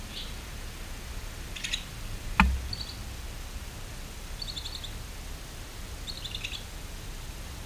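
Barn swallow giving faint, short twittering chirps, about six brief bursts spread through, with a single sharp knock a little under two and a half seconds in.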